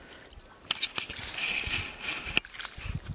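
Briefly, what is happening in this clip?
A metal ice skimmer scooping slush and ice chips out of a freshly drilled ice-fishing hole, in a series of separate wet, sloshing scrapes.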